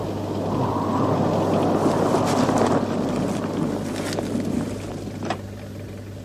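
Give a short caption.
A vehicle's engine drawing near.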